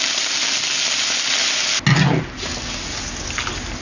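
Water poured into a very hot wok of scrambled eggs, sizzling loudly as it flashes to steam: the start of an egg soup. The sizzle cuts off suddenly about two seconds in, leaving much quieter sound.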